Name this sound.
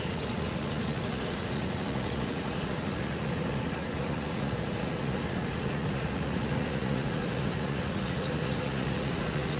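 vehicle engine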